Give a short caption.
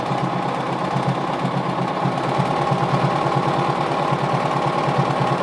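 Bernina B 780 sewing machine stitching a seam.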